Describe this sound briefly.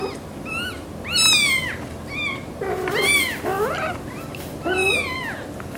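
Newborn kittens mewing.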